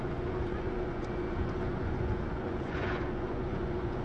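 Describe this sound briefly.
Diesel asphalt-paving machinery (road rollers and an asphalt paver) running steadily with a constant hum.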